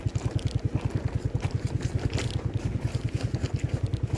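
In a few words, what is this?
motorcycle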